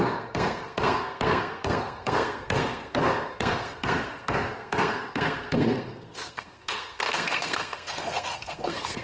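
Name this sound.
hammer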